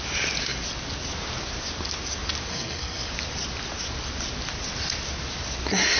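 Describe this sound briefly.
Cat licking and grooming a man's hair right at the microphone: soft, scattered wet ticks of its tongue on the hair.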